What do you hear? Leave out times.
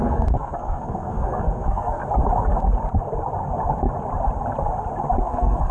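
Water noise heard underwater through a camera's waterproof housing, muffled and dull.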